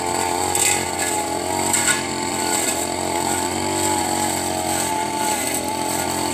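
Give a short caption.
Backpack brush cutter's small petrol engine running at high revs while cutting grass, its note wavering up and down as the load changes. Sharp clicks are scattered through it.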